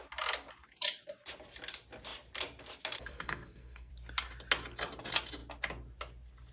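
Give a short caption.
Hand tools clicking and scraping on the 5 mm bolts and the plastic rear tire hugger of a motorcycle as the hugger is unbolted and taken off: a quick, irregular string of clicks and rattles.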